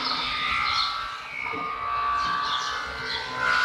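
Screw being driven into the wood of a wooden cabinet with a screwdriver, giving a continuous squeal of several wavering pitches that swells near the end and stops suddenly.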